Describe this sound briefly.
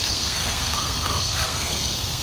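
Cicadas buzzing in a faint, steady, high-pitched chorus.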